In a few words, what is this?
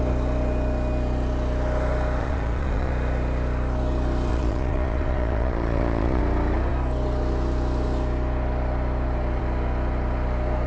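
log splitter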